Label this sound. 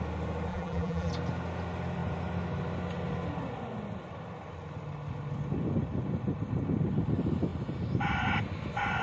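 wheel loader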